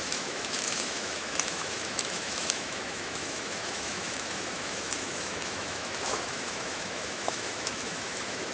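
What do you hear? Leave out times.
Steady rushing noise of a nearby stream, with a wood fire crackling in a small folding box stove.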